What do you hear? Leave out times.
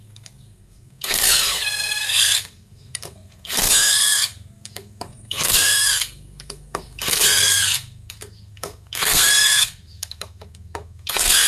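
Handheld electric drill-driver spinning out the bolts of a Yamaha Vega ZR engine's side cover, in about a dozen short whirring bursts.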